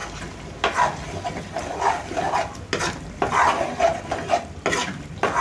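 Metal spatula stirring and scraping chicken hearts in oil and spices around a metal kadai, in a quick run of short strokes, with the mixture frying and sizzling.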